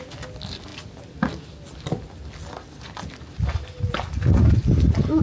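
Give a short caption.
People's footsteps on a gravel lane, a loose run of irregular scuffs and steps.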